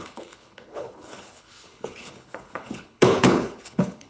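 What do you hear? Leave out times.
Irregular hard-plastic clicks, taps and knocks as a hand grips and shakes a plastic cooler strapped down with bungee cords on a sit-on-top kayak.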